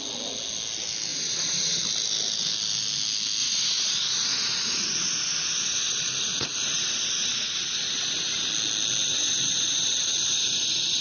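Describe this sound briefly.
Rattlesnake rattling its tail without pause.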